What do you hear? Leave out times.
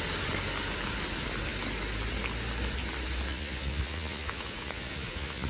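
Steady rain falling on wet pavement and puddles.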